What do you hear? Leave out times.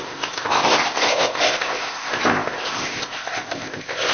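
Paper courier envelope crinkling and rustling as hands tear it open and pull the paper apart.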